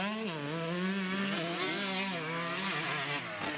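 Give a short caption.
Dirt bike engines revving up and down through the gears as riders lap a muddy track. The sound is quieter early on.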